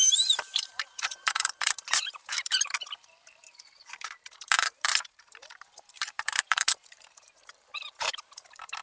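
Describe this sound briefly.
Handheld trim router cutting grooves into a wooden door panel, heard faint and thin, broken into short ticks and crackles.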